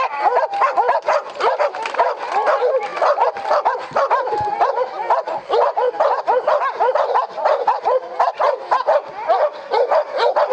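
Many dogs barking and yipping at once, a dense, continuous din of overlapping calls.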